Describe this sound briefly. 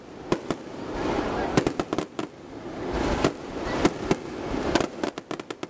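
Aerial firework shells bursting in a dense, continuous barrage, many sharp bangs close together with crackling between them.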